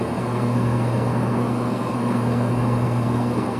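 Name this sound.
turboprop aircraft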